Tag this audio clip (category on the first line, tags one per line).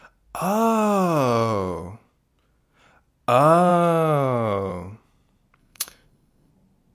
Speech > Solo speech
ahh
audience
crowd
oh
ooh